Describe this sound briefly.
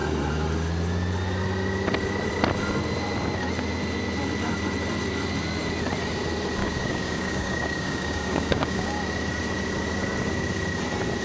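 Motorcycle engine and wind noise at motorway speed.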